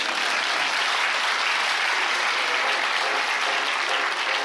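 Theatre audience applauding steadily after a joke in a live comedy show.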